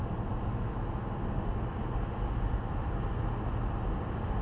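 Car cruising at freeway speed, heard from inside the cabin: a steady, low road rumble.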